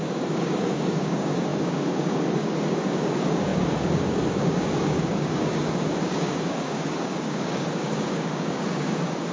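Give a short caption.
Ocean surf washing in over a rocky shore.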